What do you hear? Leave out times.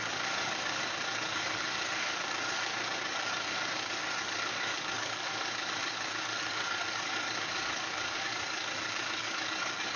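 Land Rover Defender's engine running at low revs as the 4x4 crawls over creek-bed rocks.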